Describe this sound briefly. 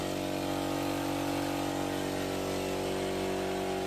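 AG 2 HP piston air compressor with a 24-litre tank running, its motor and pump giving a loud, steady hum.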